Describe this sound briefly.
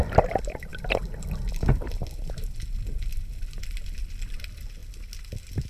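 Underwater sound picked up through a GoPro Hero 4's waterproof housing.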